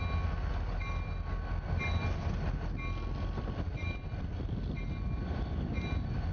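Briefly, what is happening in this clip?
NYSW diesel locomotives running slowly as the train pulls away.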